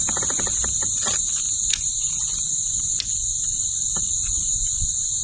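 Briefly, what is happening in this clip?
A steady high-pitched insect chorus with a low rumble beneath it, and a fishing reel being handled.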